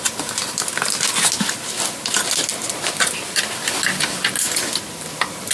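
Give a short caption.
Cardboard and sticky tape being handled: irregular faint clicks, crackles and rustles as tape is pressed onto and around a folded cardboard box shape, coming in short runs with brief pauses.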